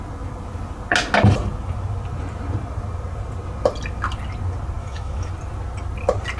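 Thin plastic tubs handled with a sharp clatter about a second in, then a few small drips and splashes as soaking liquid is poured from one plastic tub into another.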